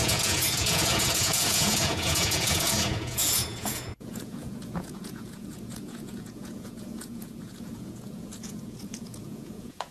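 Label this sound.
caged pet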